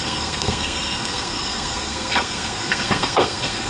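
Steady high-pitched chirring of crickets and other insects, with a few short clicks and scrapes about two and a half and three and a half seconds in, the last one the loudest.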